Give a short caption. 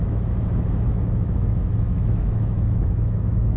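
Engine of a boat running steadily with a constant low drone, heard from on board.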